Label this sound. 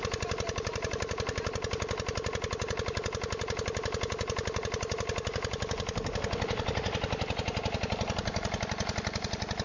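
diesel engine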